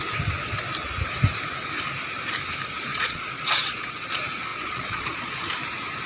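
Footsteps on a dirt path with phone handling noise, soft low thumps about a second apart, over a steady hiss. A brief crackle about three and a half seconds in.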